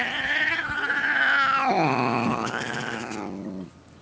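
A domestic cat yowling: one long, drawn-out cry whose pitch drops about two seconds in, fading out just before the end.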